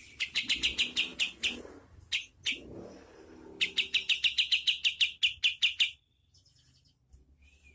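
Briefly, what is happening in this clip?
Caged kapas tembak (olive-winged bulbul) singing its rapid-fire trill.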